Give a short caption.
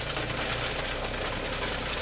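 Heavy diesel engine of earthmoving equipment running continuously.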